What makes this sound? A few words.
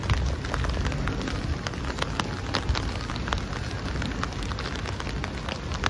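rain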